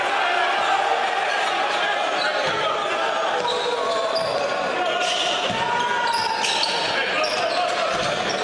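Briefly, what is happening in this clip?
Basketball game in a gymnasium: spectators' voices in a steady hum, a basketball bouncing on the wooden court, and short sharp sounds from play, with the echo of a large hall.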